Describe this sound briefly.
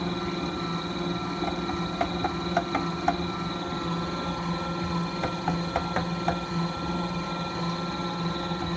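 Haussler dough mixer running as it kneads dough in its steel bowl: a steady motor hum with light, irregular clicks and knocks.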